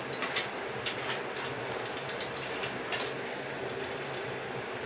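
Irregular light scrapes and clicks of hand-work at the mitred joint of a gypsum plaster cornice, over a steady faint hum.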